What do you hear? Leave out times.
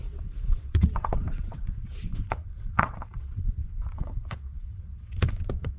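Irregular knocks and thuds at uneven intervals over a steady low rumble.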